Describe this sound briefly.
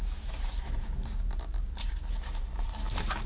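Packaging being handled on a tabletop: scattered rustles, crinkles and light clicks.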